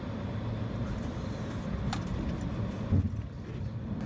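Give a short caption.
Boeing 737 flight-deck noise at touchdown: a steady rush of airflow and engines.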